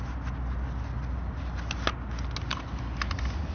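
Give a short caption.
Steady low rumble of motor vehicles with engines running.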